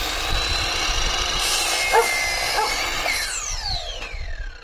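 Ridgid compound miter saw running at full speed with a high whine, cutting through a wooden decking board with a harsher rasp for about a second and a half, then released and winding down in a falling whine.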